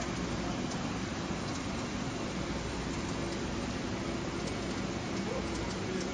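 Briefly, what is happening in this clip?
Okamoto OGM12-20UB CNC cylindrical grinder running a grinding cycle, its wheel working a workpiece under flood coolant: a steady hum with a constant hiss of coolant over it.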